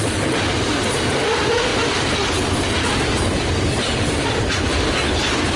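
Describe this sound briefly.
Freight train of flat wagons rolling past with clickety-clack of wheels.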